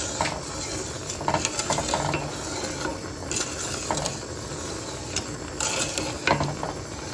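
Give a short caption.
Wooden spoon stirring liquid in a metal pot, scraping and knocking against the bottom and sides at irregular intervals over a steady low hiss.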